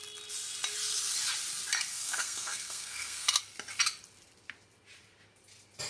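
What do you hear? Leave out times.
Hot tempering oil with mustard seeds and curry leaves sizzling as it is poured onto semolina batter, with a steel spoon clicking and scraping in the small frying pan.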